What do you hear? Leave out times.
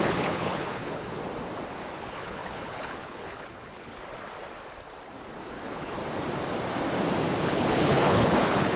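Ocean waves breaking and washing ashore, the surf swelling and ebbing slowly.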